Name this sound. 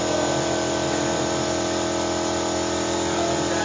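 air compressor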